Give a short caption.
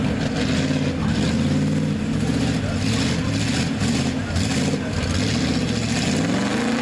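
Engine of a lifted mud-bog truck with a Corvette body, revving up and down again and again as it drives through the mud.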